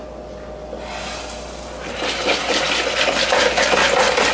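A wire whisk beating cornbread batter in a plastic mixing bowl. The whisking starts a little past halfway and goes on in quick, even strokes that tap against the bowl.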